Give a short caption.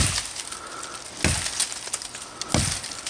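Axe chopping into the base of a thin tree trunk.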